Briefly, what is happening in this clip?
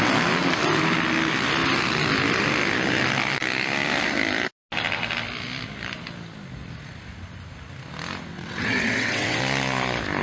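Several motocross dirt bike engines revving hard and backing off as the bikes race over the track, their pitch rising and falling again and again.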